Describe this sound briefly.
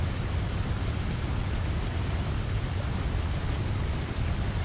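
Large waterfall plunging over a cliff into a river: a loud, steady roar of falling water, heaviest in the deep low end.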